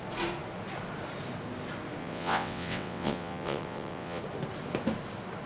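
A metal utensil knocking and scraping against a plastic tub while shredded chicken is spooned onto pizza dough: about six light, irregular knocks over a steady background noise.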